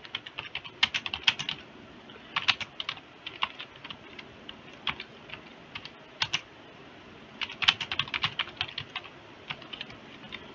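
Typing on a computer keyboard: short runs of quick keystrokes broken by pauses, with the longest, fastest run about two-thirds of the way in.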